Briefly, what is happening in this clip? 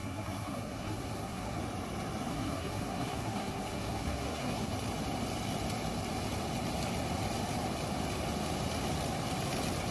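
ZMAJ 190 combine harvester running under load while harvesting corn.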